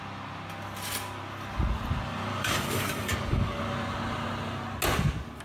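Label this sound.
oven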